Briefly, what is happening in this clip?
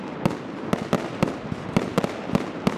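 Fireworks display.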